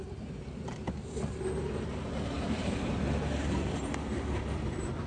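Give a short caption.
Road traffic: vehicle engines running and passing in a steady low rumble, with a few sharp clicks.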